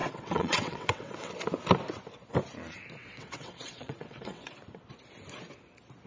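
Cardboard box being opened by hand, its flaps scraping and rustling, with scattered sharp clicks and knocks as the plastic pressure controller inside is handled.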